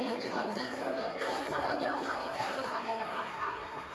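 Banquet guests, adults and children, talking over one another at their tables: a steady hubbub of overlapping voices in a large hall.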